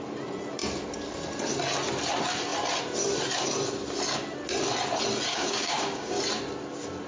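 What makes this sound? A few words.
spatula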